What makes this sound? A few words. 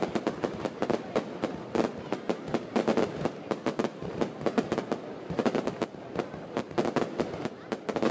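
fireworks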